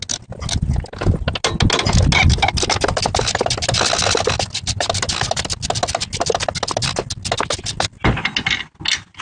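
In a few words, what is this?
ratchet wrench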